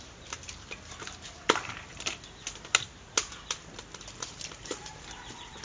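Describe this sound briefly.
A metal spoon clinking and scraping now and then against ceramic bowls while duck egg yolks are spooned out.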